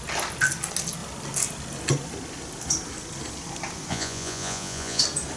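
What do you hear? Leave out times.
Metal fork clicking and scraping against a china plate as thin noodles are picked up and eaten.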